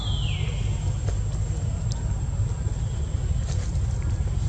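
Outdoor ambience with a steady low rumble, typical of wind on the microphone. Near the start a brief high call slides downward, and a few faint clicks follow.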